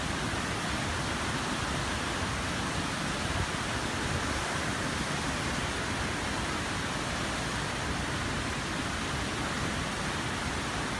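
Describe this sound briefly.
Waterfall's churning white water rushing steadily and evenly.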